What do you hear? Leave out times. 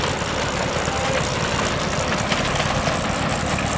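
Vintage Steyr tractor's diesel engine running steadily under load as it pulls a reaper-binder cutting grain, with the clatter of the binder's mechanism.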